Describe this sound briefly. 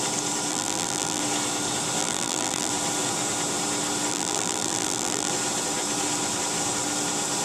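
CNC milling machine's end mill cutting aluminum under flood coolant: a steady machining noise with a constant whine and hiss.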